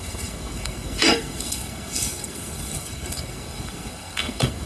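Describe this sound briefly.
Hands handling small plastic and silicone objects: a few separate sharp clicks and knocks.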